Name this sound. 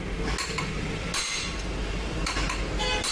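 hammer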